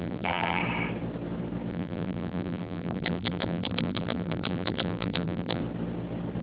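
A short burst of noise about half a second in, the loudest moment, then a quick run of about a dozen sharp clicks lasting some two and a half seconds, over a steady low hum.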